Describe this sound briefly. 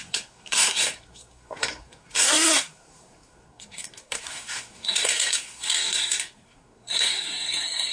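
DeWalt cordless drill/driver giving two short spins.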